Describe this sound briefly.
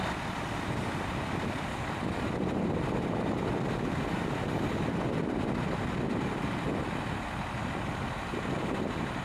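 Heavy diesel engine of a Pierce aerial ladder fire truck running at idle: a steady, fairly loud rumble that swells louder at times.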